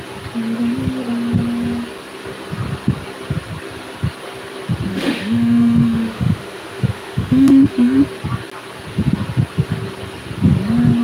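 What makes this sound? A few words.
humming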